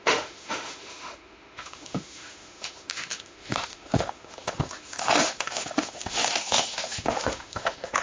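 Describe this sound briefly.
Plastic wrap on a sealed trading-card box crinkling and tearing as gloved hands strip it off. It comes in irregular bursts with short pauses, and there are a few light clicks from the box and its foil packs being handled.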